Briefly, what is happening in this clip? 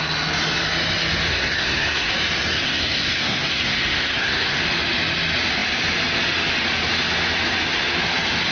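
Farm tractor's diesel engine running steadily under load while it drags a leveler blade through loose soil, with a steady hiss over the engine note.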